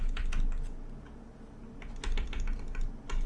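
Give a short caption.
Stylus tapping quickly on a drawing tablet in clusters of light clicks, stippling dots of paint.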